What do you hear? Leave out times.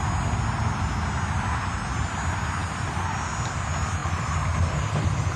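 Steady low rumble with a hiss over it, outdoor background noise with no distinct event and no voices.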